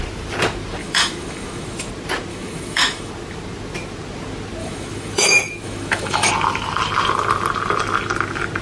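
A spoon clinking in a ceramic mug, several separate clinks with the sharpest about five and a half seconds in. Then hot water from an electric kettle pours into the mug for the last three seconds or so.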